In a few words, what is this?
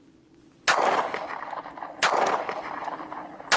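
pistol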